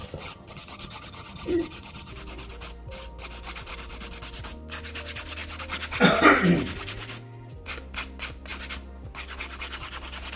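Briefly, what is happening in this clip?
Hand nail file rasping over acrylic nail extensions in quick, even back-and-forth strokes, shaping the side walls and around the cuticle.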